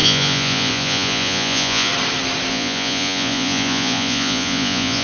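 Steady mechanical hum with one low tone held throughout, the constant background drone of a busy kitchen.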